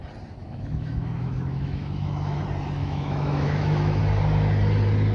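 A motor vehicle's engine and tyres approaching along the road, growing steadily louder from about a second in. The hum drops in pitch about three and a half seconds in as it passes close by.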